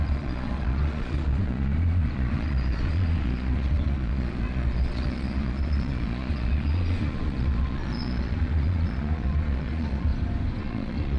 Yuanshan Park - Taipei EXPO Park - Holiday parks
Dove, Aircraft flying through, Dogs barking, Sony PCM D50 + Soundman OKM II